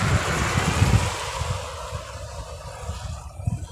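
Wind buffeting the phone microphone in irregular low gusts, with a rushing hiss that is strongest for the first second or so and then dies away.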